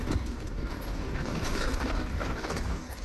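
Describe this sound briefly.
Mountain bike rolling fast down a loose dirt and gravel trail: tyre noise and a constant rattle of the bike with many small knocks over the bumps, plus low rumble on the microphone.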